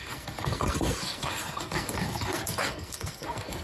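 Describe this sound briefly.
East European Shepherd puppies play-fighting on bare dirt.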